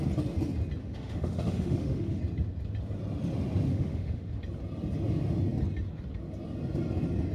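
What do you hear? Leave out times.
Freight train of loaded log flatcars rolling past at close range.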